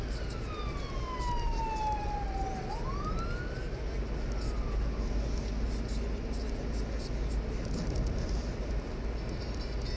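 Steady low rumble of a car driving, heard from inside the cabin. Over it a siren-like whistling tone slides slowly down for about three seconds, sweeps quickly back up and fades out about four and a half seconds in.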